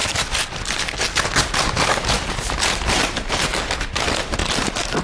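Brown paper mailer envelope being torn open and crumpled by hand: a dense, continuous run of crackles and rips.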